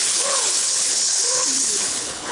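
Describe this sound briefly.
A man blowing out one long, steady hiss of breath through pursed lips, with faint talking underneath.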